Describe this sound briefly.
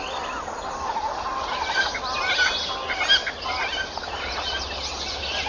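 Many birds chirping and calling at once, short overlapping chirps and whistles in a steady chorus.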